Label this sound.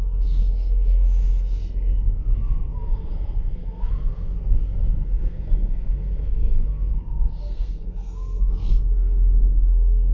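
siren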